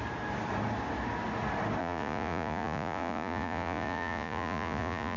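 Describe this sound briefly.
Tsukuba Express TX-2000 series electric train running between stations, heard inside the passenger car: a steady low rumble of wheels on rail, with a faint steady whine above it.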